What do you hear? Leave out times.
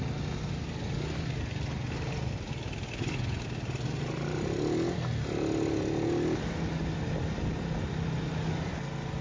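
Motorcycle engine running steadily while riding along a road, heard from on the bike.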